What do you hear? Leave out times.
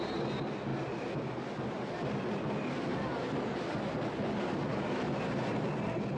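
Steady, dense din of a street carnival parade, with crowd noise and a running vehicle engine mixed together.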